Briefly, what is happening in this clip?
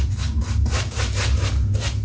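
Badger hair shaving brush rubbing sandalwood glycerin soap lather onto the face, a faint soft scrubbing in quick repeated strokes.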